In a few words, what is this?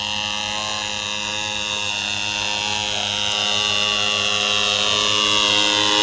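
model aeroplane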